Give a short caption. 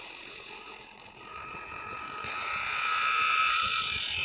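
Pneumatic engraving handpiece hammering rapidly as its graver cuts scroll lines into a metal plate, a steady high buzz.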